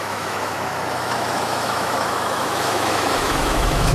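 Jaguar F-Pace SUV rolling slowly up to the curb: a steady hiss of tyres and engine that grows gradually louder as it nears, with a low rumble joining near the end.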